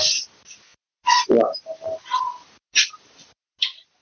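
A person's voice speaking short, halting words ("yeah", "so") with pauses between them, over video-call audio.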